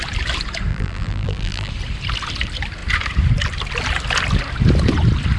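Wind buffeting the microphone over water slapping and splashing against a fishing kayak's hull on open sea, in uneven swells.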